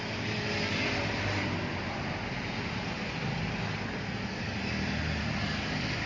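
A steady, low mechanical rumble under a constant hiss.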